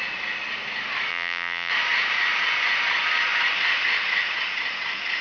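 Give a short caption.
TT-scale (1:120) model of a class 740 diesel locomotive running round the track with a train of Falls coal hopper wagons: the small electric motor and gears whirring, with the wheels running on the rails.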